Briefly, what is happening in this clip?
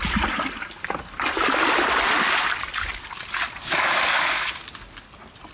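Muddy water being bailed out of a shallow rut with a plastic bucket.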